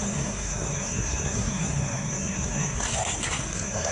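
Water swishing and sloshing around legs wading through deep floodwater, over a steady high insect drone.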